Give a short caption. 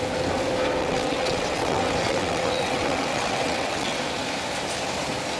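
Cat 336 Next Generation hydraulic excavator running under load, with a steady whine, while its demolition crusher bites into a concrete building.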